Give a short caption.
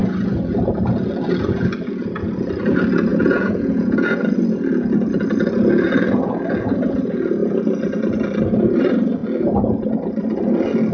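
Steady rumbling noise that swells and dips unevenly, like wind buffeting the microphone.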